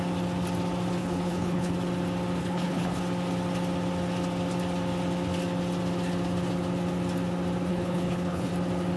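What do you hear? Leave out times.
Olive harvester running steadily.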